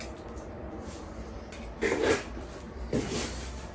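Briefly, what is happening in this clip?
Steady low rumble of a handheld camera being carried.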